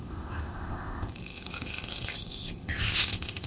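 Pink plastic comb drawn through hair and over the scalp close to the microphone: a high, rasping run of rapid ticks from the comb's teeth, starting about half a second in and lasting under two seconds, then a second shorter stroke.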